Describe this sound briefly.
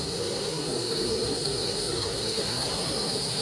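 Steady running noise of a PVC profile extrusion line's machinery (conical twin-screw extruder and mixer motors), a continuous drone with a held hum and a higher whine.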